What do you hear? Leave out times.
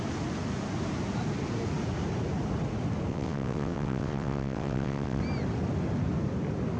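Ocean surf breaking and washing up the beach: a steady rush of waves and foam.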